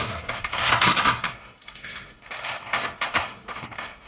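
Small metal grill-assembly bolts clicking and rattling as they are handled out of their hardware pack. There is a dense clatter in the first second and a half, then scattered single clicks.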